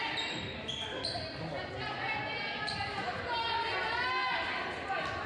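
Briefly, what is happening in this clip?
Many voices chattering, echoing in a large gymnasium.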